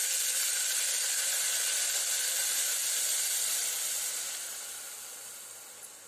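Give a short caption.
Loud sizzling as soaked chana dal is poured into hot oil in an aluminium pressure cooker.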